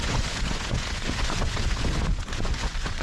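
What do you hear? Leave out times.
Heavy rain pattering steadily on the nylon fabric of a bothy bag emergency shelter.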